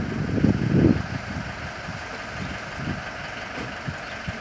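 Motorhome engine running at low speed as the vehicle backs out of an inspection bay; a louder uneven low rumble in the first second, then quieter steady running.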